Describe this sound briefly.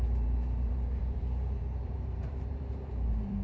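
Interior of a KMB double-decker bus under way: steady engine and drivetrain hum with road rumble.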